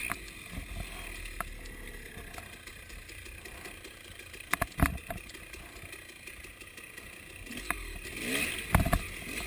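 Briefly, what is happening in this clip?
KTM 300 two-stroke dirt bike engine revving hard under load while climbing a steep hill, its pitch wavering up and down as the throttle works.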